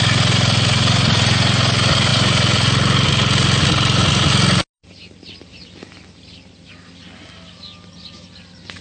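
Small petrol engine of a homemade walk-behind tractor running loud and steady while it works the soil, cutting off abruptly about four and a half seconds in. After that, only faint outdoor background with a few soft chirps.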